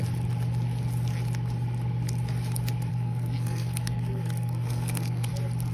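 Tissue paper and wrapping rustling and crinkling under a hand, in faint scattered crackles, over a steady low hum that is the loudest thing throughout.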